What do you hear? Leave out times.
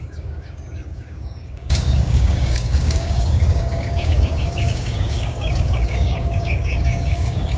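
Birds chirping and calling over a steady high insect drone.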